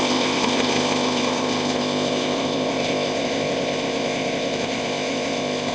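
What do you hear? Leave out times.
Electric gear motor running with a steady, even hum.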